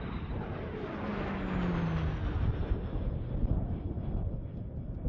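Single-engine turboprop racing plane flying past in a steep climb: a loud rush of propeller and engine noise, with a high turbine whine that falls in pitch as it goes by.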